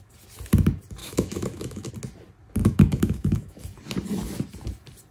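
Hands handling a small cardboard product box on a table: an irregular run of taps, scrapes and rustles as it is pressed and slid, then tipped up and picked up near the end.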